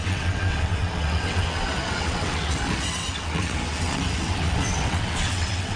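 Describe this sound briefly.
Norfolk Southern six-axle diesel locomotives moving slowly: a steady low diesel engine drone, with the wheels squealing in several high, wavering tones.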